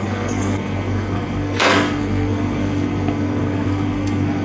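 A sharp click from the shielded hot cell and its chemistry module about one and a half seconds in, over a steady machine hum. Right after the click a second, slightly higher steady hum joins and keeps going.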